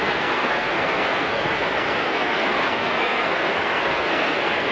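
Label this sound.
stream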